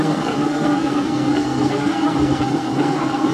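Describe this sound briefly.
Ransomes Ajax Mark IV 12-inch hand-push cylinder mower being pushed across the lawn. The reel spins against the bottom blade with a steady whirr as it cuts grass and throws the clippings into the grass box.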